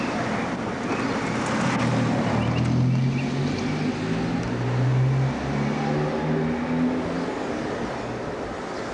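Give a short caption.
Street traffic.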